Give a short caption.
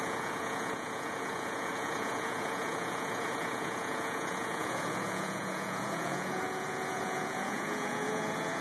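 Truck-mounted crane's engine running.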